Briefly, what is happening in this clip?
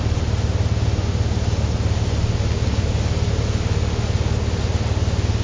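MasterCraft towboat under way at wakeboarding speed: a steady low engine drone under a loud, even rushing of wind and churning wake.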